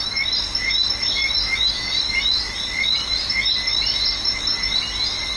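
Summer woodland ambience: rapid, repeated high chirps, several a second, over a steady high insect drone, with a low rumble underneath.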